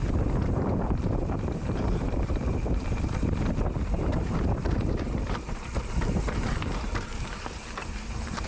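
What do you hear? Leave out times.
Wind rushing over the camera microphone and a mountain bike's tyres rolling over dirt and loose stones on a descent.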